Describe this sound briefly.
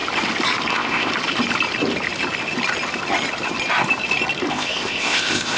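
A pack of beagles lapping water from a dish, a steady run of small wet laps and splashes, while water trickles into the dish from a plastic water jug.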